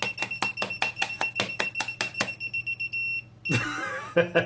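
Bside S11 multimeter's non-contact voltage (NCV) detector beeping fast, about six high beeps a second, for roughly three and a half seconds. It is reacting to a bare hand as if the hand were live. A short laugh follows near the end.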